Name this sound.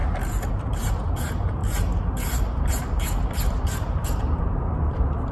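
ratchet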